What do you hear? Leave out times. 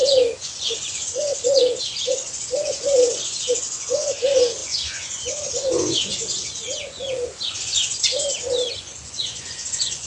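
Small birds chirping.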